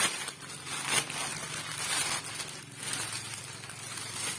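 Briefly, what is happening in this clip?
Plastic courier mailer bag crinkling and tearing as it is ripped open by hand.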